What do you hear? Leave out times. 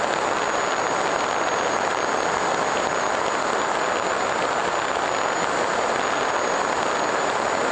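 Steady rush of air and propeller noise from an FPV Raptor RC plane's electric pusher motor in level flight, picked up by its onboard camera, with two steady high-pitched whines.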